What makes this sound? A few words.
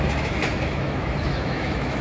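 street ambience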